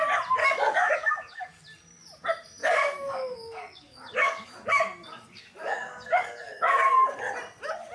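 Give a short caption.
A pack of street dogs barking and yelping almost without pause, with a few longer, drawn-out howls mixed in.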